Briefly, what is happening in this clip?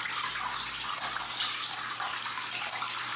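Running water trickling and splashing steadily, a dense patter of small splashes.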